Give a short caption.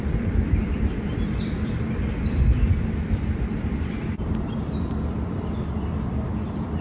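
Outdoor ambience.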